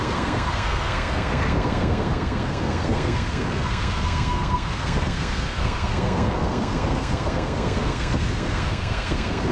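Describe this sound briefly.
Wind buffeting the microphone over the rush of water along the hulls of an F18 catamaran sailing fast downwind at about 12 knots, steady throughout.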